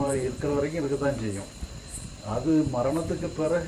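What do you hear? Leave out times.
A man speaking Tamil in a slow, measured voice.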